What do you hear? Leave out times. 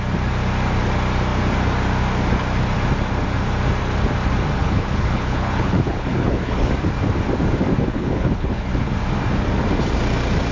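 Loncin G420 single-cylinder petrol engine running a pressure washer pump, loud and steady under load while water sprays through a rotary surface cleaner.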